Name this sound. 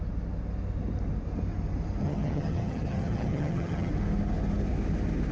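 diesel train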